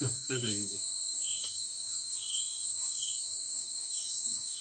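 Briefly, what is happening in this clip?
Crickets chirring in a steady, continuous high chorus.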